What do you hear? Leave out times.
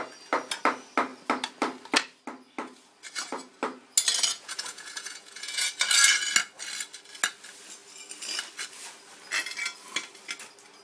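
Glazed ceramic wall tiles clicking and clinking against each other and the floor as they are handled and laid out.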